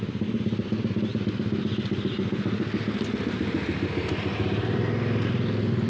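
An engine idling close by: a steady, even, rapid chugging that holds the same pace throughout.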